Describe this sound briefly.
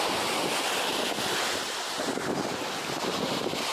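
Surf breaking on a sandy beach.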